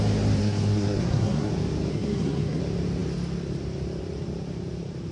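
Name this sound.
vehicle engine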